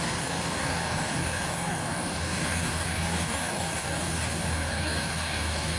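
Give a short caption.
Kubota DC-105X rice combine harvester running steadily under load while cutting and threshing ripe rice: a constant diesel engine drone with the machine's threshing noise over it.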